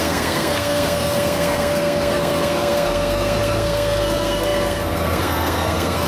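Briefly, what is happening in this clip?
SD 135 C tracked asphalt paver running steadily as it crawls forward on its tracks.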